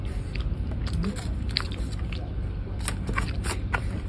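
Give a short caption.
A person chewing a mouthful of steamed chocolate marble brownie, with scattered small mouth clicks and smacks throughout.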